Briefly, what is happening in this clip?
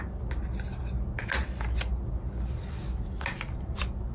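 Large wooden number cards being slid and set into a wooden box.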